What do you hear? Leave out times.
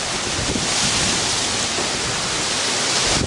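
Wind buffeting the camera's microphone.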